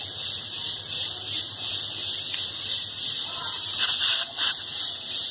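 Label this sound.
insects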